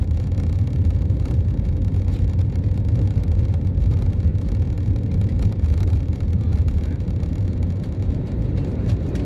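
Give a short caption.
Steady, loud, low rumble of an airliner cabin, jet engine and airflow noise heard from inside the plane.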